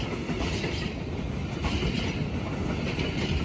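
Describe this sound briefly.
A long freight train of car-transporter and sliding-hood wagons rolling past close by. The wheels rumble and clatter steadily over the rail joints.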